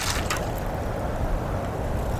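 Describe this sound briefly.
Wind rumbling on a chest-mounted camera microphone, a steady low noise, with a few brief clicks and ticks from the casting and retrieve of a baitcasting rod and reel.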